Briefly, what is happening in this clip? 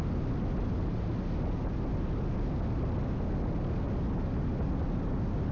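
Nitra 22 V8 race boat running at speed: a steady loud roar of engine, wind and rushing water that never lets up.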